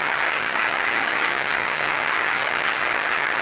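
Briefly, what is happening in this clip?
Audience applauding.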